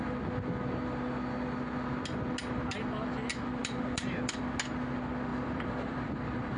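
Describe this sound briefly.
A hand hammer striking metal on a screw compressor's casing as it is being opened.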